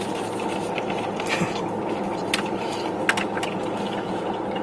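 Bulldog licking whipped cream from a paper cup: scattered short wet licking clicks over a steady background hum.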